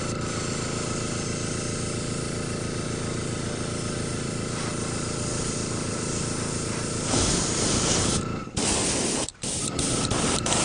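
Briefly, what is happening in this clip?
Airbrush spraying paint with a hiss over the steady hum of its air compressor.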